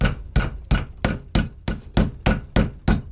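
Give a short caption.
Hammer striking a strip of aluminum clamped in a bench vise, bending it over into a right-angle bend.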